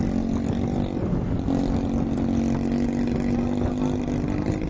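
Motorcycle engine running at a steady cruising pace under heavy wind rumble on the rider's microphone; the engine note dips briefly a little over a second in, then picks back up.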